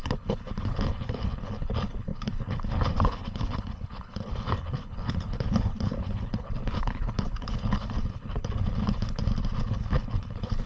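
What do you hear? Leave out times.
Wind buffeting the microphone, with rattling and clattering from riding downhill over rough ground.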